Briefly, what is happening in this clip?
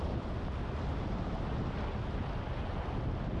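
Steady rush of wind buffeting a GoPro's microphone during a downhill ski run, mixed with the hiss of skis sliding over snow.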